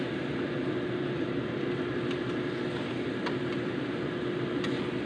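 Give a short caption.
Eggs simmering in sweet soy sauce in a wok: a steady hiss with a low hum under it, while a spatula scrapes and clicks against the wok a few times.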